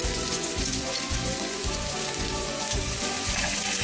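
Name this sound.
frying food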